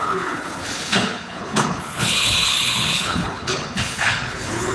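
Haas CNC vertical mill machining aluminium under flood coolant: steady hissing spray with machine noise, several sharp clatters, and a brief higher whine about two seconds in.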